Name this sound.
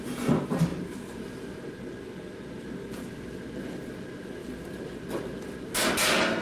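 knocks and plastic bag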